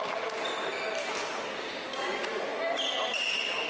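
Badminton rackets striking a shuttlecock several times in a rally, with shoes squeaking on the wooden court floor near the end, in an echoing sports hall.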